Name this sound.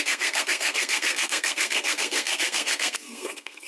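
filing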